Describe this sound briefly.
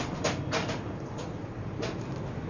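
About half a dozen sharp clicks and knocks at uneven intervals over a steady low rumble.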